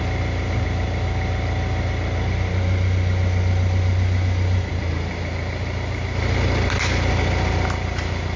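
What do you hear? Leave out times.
Car engine running at low speed as the car creeps forward, a low steady rumble that steps up and down in level several times.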